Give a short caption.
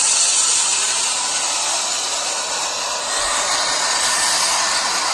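Airbus A330-900's Rolls-Royce Trent 7000 jet engines as the airliner rolls out along the runway after touchdown.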